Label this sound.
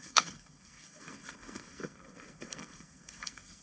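plastic bag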